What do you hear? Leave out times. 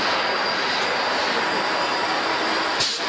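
Extrusion blow moulding machine running with a steady loud whir and hiss.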